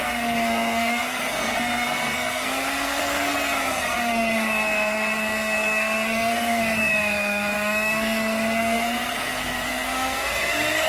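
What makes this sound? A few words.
hand mixer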